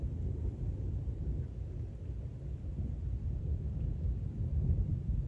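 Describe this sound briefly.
Rolling thunder: a long, low rumble that swells and fades without a sharp crack.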